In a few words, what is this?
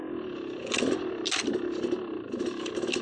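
dirt bike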